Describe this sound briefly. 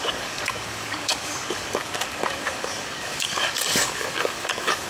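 Close-up eating of grilled pork sate and cucumber.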